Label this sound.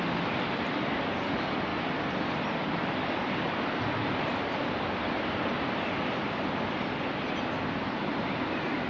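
wind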